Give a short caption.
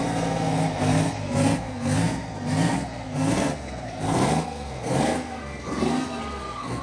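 FV432 Rolls-Royce K60 six-cylinder two-stroke opposed-piston multi-fuel engine running out of the hull, just after starting.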